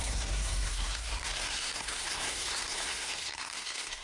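A large heap of coins poured out onto a counter, a continuous jingling clatter of many coins, with a low thud at the start.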